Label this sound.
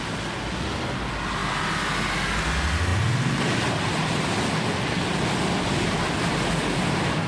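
vehicle engine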